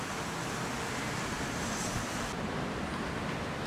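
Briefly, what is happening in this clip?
Steady rumbling noise of a diesel locomotive hauling a train toward the listener, mixed with road traffic.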